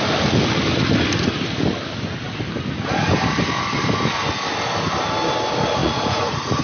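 A steady, engine-like mechanical drone in the background.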